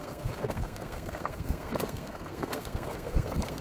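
Fat tyres of a full-suspension electric recumbent trike rolling fast downhill over a rocky gravel trail, with an irregular run of knocks and rattles as it bounces over the rocks. The tyres are pumped fairly hard, especially the front, which makes the ride bouncy.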